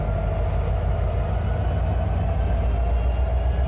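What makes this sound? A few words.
freight train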